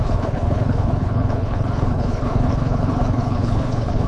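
Motorcycle engine running at a steady speed.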